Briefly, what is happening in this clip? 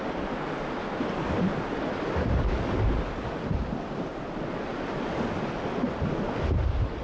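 River rapids rushing steadily around a kayak, with occasional low thumps of wind buffeting the microphone.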